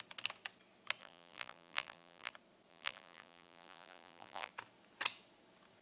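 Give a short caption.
AJAZZ AK870 mechanical keyboard: scattered single keystrokes and short runs of presses.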